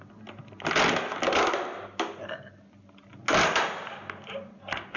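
Empty plastic water bottle crackling loudly as it is squeezed and handled, in two bursts: one about a second in that stops abruptly, and another about three and a half seconds in that fades away.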